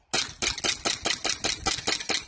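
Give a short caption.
Gas-powered airsoft Glock G17 pistol firing BBs: two single shots well apart.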